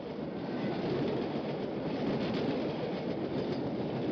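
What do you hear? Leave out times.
A train running along the track.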